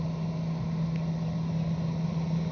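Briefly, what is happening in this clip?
Airbus A320 jet engines at taxi power.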